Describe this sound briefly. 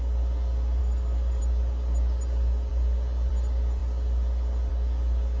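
Steady low hum and background noise from the narration microphone's recording line, even throughout, with no other sound.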